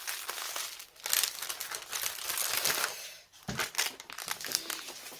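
Small clear plastic bags of diamond painting drills crinkling as they are handled, a dense rustle for about three and a half seconds, then a few shorter rustles.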